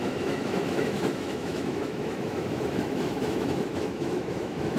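KRL commuter electric train moving past along the station platform: a steady, loud rumble of wheels on the rails with light clacking.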